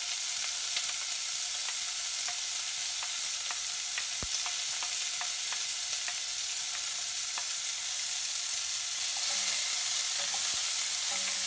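Chopped red onion and garlic sizzling loudly in hot oil in a stainless steel pot, with a wooden spoon scraping and clicking against the pot as they are stirred.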